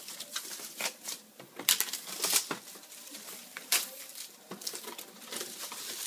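Clear plastic shrink wrap being peeled and crinkled off a cardboard box, with scattered sharp crackles and taps as the box is turned in the hands.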